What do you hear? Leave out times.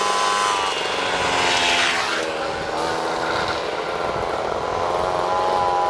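Several small two-stroke moped engines running and passing by, their pitch rising and falling as they rev.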